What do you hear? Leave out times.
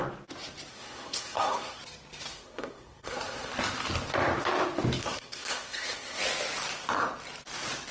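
A rice cooker being unpacked from its cardboard box: its glass lid and stainless steel body knock and thump against the box and table several times.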